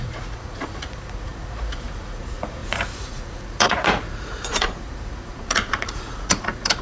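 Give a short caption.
Scattered light metallic clicks and clinks of clamp hardware being undone by hand.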